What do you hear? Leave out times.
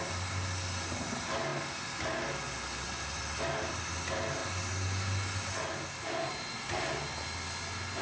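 Steam hissing steadily from Wilmington & Western's 0-6-0 steam locomotive No. 58, escaping around its cylinders and front end, over a low hum that swells and fades.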